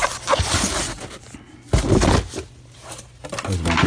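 Cardboard boxes being handled: rustling and scraping of cardboard for about a second, then a louder low thump about halfway through.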